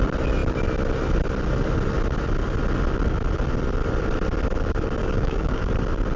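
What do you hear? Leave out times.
Honda Click 150i scooter's single-cylinder engine running steadily at highway cruising speed, around 110 km/h, under a heavy rush of wind noise.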